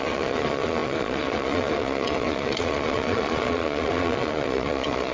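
Small electric motor of a Carrera slot car pickup truck running steadily while it strains to pull a heavy train load, with a few light clicks.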